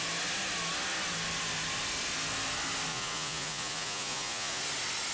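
Supercharged multi-engine modified pulling tractor running at full throttle under load down the pulling track: a loud, steady engine drone whose pitch wavers slightly.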